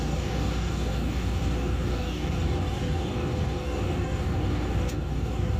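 Steady machine hum with an even hiss over it, and one faint click about four and a half seconds in.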